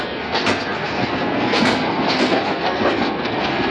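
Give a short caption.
Passenger coaches of an intercity express train passing close at speed.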